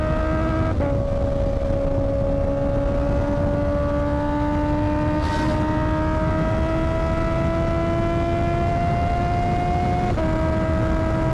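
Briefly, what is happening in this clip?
Honda CB650R's inline-four engine pulling steadily at highway speed. Its note rises slowly as the bike accelerates.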